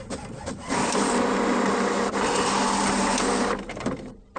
Sound effects > Objects / House appliances
HP Printer - Printing 2
Recorded on TASCAM - DR-05X. My HP printer at home.
HP, print, printer, printing